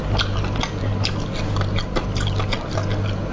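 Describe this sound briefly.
Close-miked chewing of snail meat in spicy sauce: many short, wet mouth clicks and smacks scattered irregularly, over a steady low hum.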